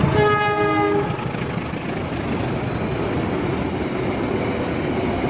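Diesel freight train passing close: the locomotive's horn sounds once for about a second near the start. Then comes the steady noise of the loaded container flatcars rolling by on the rails.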